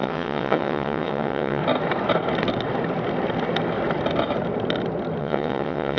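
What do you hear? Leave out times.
Wheels rolling and rattling over a rough woodland track.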